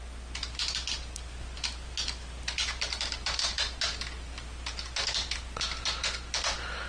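Computer keyboard typing: several short runs of keystrokes with pauses between them.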